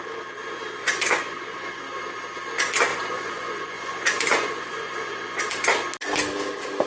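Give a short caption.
RF microneedle handpiece firing its needle cartridge into the skin, one shot after another.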